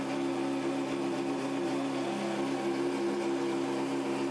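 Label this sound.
motorcycle engine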